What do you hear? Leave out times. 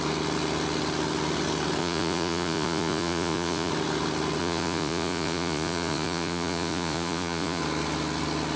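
John Deere turbocharged diesel engine of a 180 kVA generator set running at a steady speed.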